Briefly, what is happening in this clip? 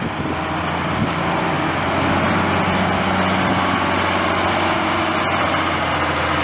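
1996 Komatsu WA180 wheel loader's Cummins 5.9L six-cylinder turbo diesel running steadily with a deep hum.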